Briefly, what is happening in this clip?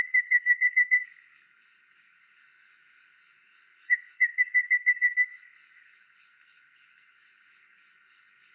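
Golden babbler singing.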